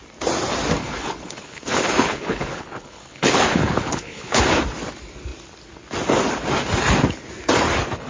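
Slow footsteps crunching through snow, about one step every second and a half.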